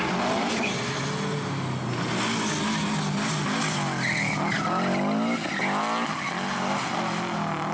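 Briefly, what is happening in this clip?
Rally car engine revving hard as the car accelerates and changes gear, its pitch repeatedly climbing and dropping.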